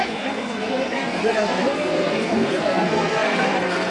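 Many people talking at once: a crowd chattering, with overlapping voices throughout.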